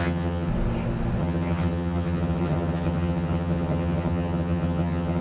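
A steady low mechanical hum made of several steady low tones.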